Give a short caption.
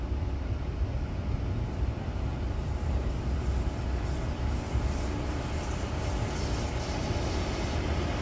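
Korail Mugunghwa-ho passenger train running through a station.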